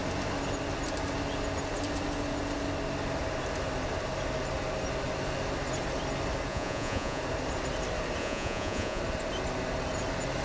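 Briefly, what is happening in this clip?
Side-by-side UTV engine running at a steady cruise over a dirt track, under a constant bed of tyre and rattle noise.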